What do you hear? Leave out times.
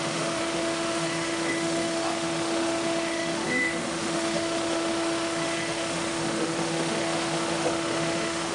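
CNC milling machine spindle running at a steady high speed while its small end mill cuts a workpiece, a constant high-pitched whine over a steady hiss.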